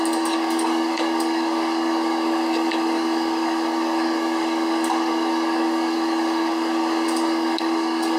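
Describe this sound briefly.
Scattered clicks of a computer keyboard and mouse as coordinate numbers are entered into a table.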